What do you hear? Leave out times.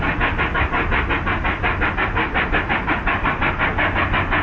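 Exhaust beats of steam locomotives 3801 and 3830, NSW 38 class Pacifics, hauling a train.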